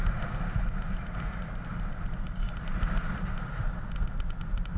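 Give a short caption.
Steady wind rumble and road noise from a bicycle ridden over paving, heard through a GoPro's microphone.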